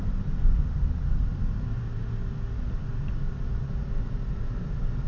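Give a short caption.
Honda Civic FG2 coupe cruising, heard from inside the cabin: a steady low rumble of engine and road noise with no revving.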